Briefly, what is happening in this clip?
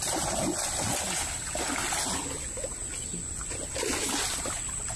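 Water splashing and churning as a hooked rohu thrashes at the surface on the line, with several sharper splashes.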